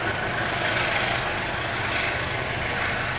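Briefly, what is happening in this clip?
A CC 203 diesel-electric locomotive's engine running as it passes.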